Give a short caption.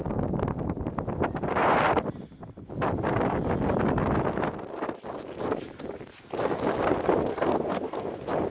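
Wind buffeting the microphone in gusts: a loud, rumbling rush that swells and eases, dropping away briefly a few times.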